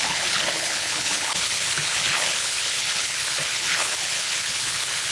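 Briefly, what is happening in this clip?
Freshly added sliced onions sizzling in hot oil in a large metal wok, with a metal spatula stirring them and scraping the pan. The frying hiss is loud and steady throughout.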